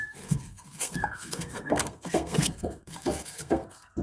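A dog whining in a few short, high whines, among irregular clicks and knocks from handling.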